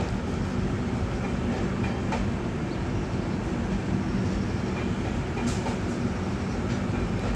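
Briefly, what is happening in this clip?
LHB air-conditioned passenger coaches rolling past on the track: a steady rumble of wheels on rail, with scattered clicks over the rail joints.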